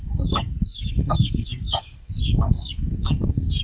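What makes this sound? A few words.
chick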